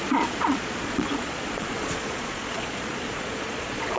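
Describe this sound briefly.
Feet wading through a shallow stream.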